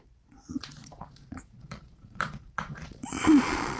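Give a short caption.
Small metal clicks and knocks of a rifle muzzle brake and its self-timing lock nut being gripped and twisted by hand on the threaded barrel, among several sharp breaths through the nose.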